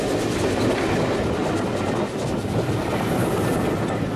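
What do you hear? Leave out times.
The coaches of a steam-hauled passenger train roll past close by, their wheels running on the rails in a loud, steady rumble and clatter.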